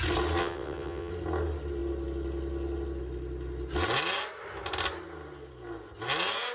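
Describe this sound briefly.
Nissan 350Z's V6 engine and exhaust revved while parked.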